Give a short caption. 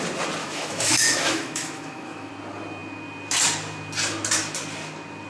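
Tools being handled against the bath valve's chrome wall fittings: an adjustable wrench and a tape measure clinking and knocking in about half a dozen separate short knocks and rattles.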